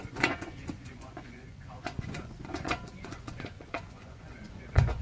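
Budgerigar's soft chattering warble, mixed with light clicks of its beak and claws on a metal tray. A dull thump about five seconds in.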